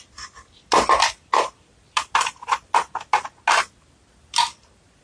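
About a dozen short, irregular plastic clicks and knocks from a solar light's housing being handled and fitted back together, most of them packed between one and four seconds in.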